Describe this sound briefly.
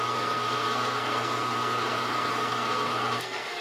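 A few light clicks of handling.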